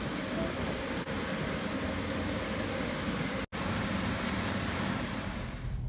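Steady rushing noise with a low rumble, broken by a brief dropout about two-thirds of the way through.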